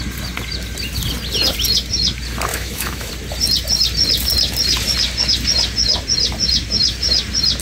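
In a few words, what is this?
chirping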